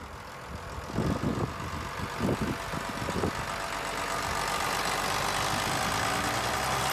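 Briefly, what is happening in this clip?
Massey Ferguson 6465 tractor's Perkins diesel engine idling steadily, heard up close at the engine bay.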